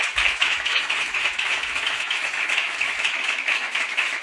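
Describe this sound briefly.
A live audience applauding.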